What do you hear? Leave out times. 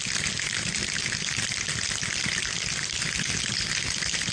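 A large group imitating rain with their hands: a dense patter of many small clicks from finger snapping and hand rubbing that grows steadily louder and thicker, like rain building to a downpour.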